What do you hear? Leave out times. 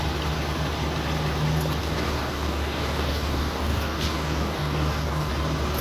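Diesel engine of a truck-mounted concrete pump running steadily while pumping concrete.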